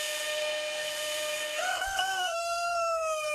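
An electric commuter train's horn sounds one steady held note over a hiss. About halfway through a rooster crows: one long call that wavers at the start, holds, and falls away at the end.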